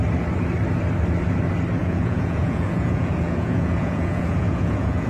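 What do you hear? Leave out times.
Steady engine and road rumble of a coach bus heard from inside the cabin, with a constant low hum.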